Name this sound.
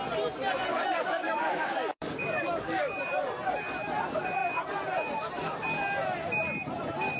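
reversing alarm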